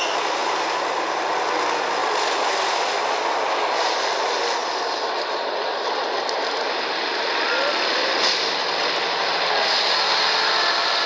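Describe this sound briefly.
BMP-1 tracked infantry fighting vehicle's diesel engine running under load, with the tracks running, as it drives through mud. The noise is steady throughout.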